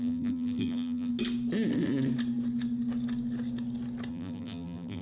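Metal fork clicking and scraping on a plate of food, a string of short sharp clicks over a steady low hum that slowly fades. A short hum of the voice comes about one and a half seconds in.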